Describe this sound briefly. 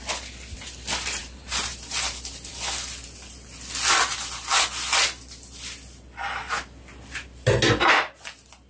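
Kitchen clatter: utensils knocking and clinking on dishes and a frying pan.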